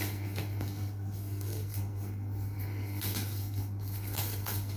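Cardboard laptop box being handled: soft scrapes and a few light taps as hands slide over and grip it, over a steady low hum.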